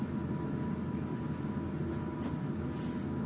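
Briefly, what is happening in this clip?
Tram cab at a standstill: a steady low electrical hum with a thin high whine from the tram's equipment and a few faint ticks.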